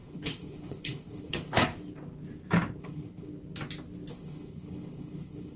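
Gigabyte GA-EX58-UD5 motherboard and power supply power cycling, switching on then straight off again: a sharp click roughly every second over a steady low hum. The repeated cycling is the board's fault, which the owner later traces to a corrupt BIOS.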